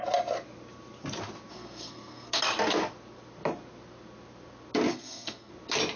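Kitchen clatter: dishes, utensils and containers being handled in several short bursts, with one sharp click about three and a half seconds in.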